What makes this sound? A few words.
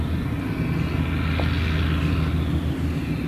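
forage harvester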